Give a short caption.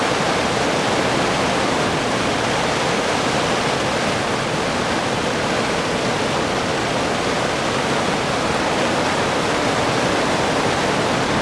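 Rushing, falling water: a loud, unbroken rush with no distinct splashes or changes.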